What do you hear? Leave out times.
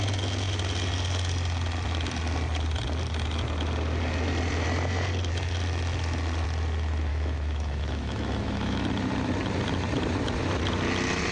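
Yamaha XSR700's 689 cc parallel-twin running loud through an aftermarket carbon-sleeved slip-on exhaust while riding.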